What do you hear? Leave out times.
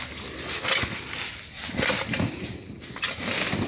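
Dry leaves, twigs and brush crunching and snapping underfoot and by hand in undergrowth.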